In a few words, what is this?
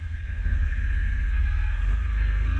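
ATV engine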